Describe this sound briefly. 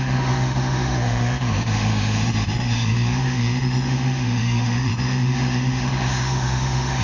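1974 Allis-Chalmers 712H garden tractor's engine running steadily under load, powering a 42-inch single-stage snow blower, with an even hum that hardly changes in level.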